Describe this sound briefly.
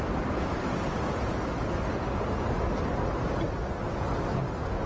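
Pilot boat under way at sea, its engine running steadily with water rushing past the hull.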